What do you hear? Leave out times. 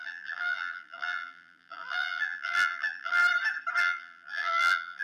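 Bald eagle calling: a series of high, chirping notes. A few spaced calls come first.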